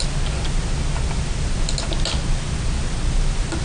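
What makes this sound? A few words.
computer mouse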